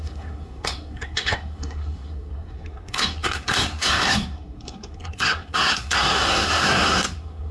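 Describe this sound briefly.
Small metal clicks and clinks of fender mounting bolts being worked loose by hand on a mini bike's front fender.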